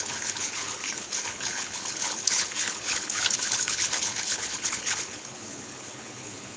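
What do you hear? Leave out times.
A whisk stirring thick milk and rice kheer in a pot on a low flame: a steady wet swishing with many small clicks of the whisk against the pot.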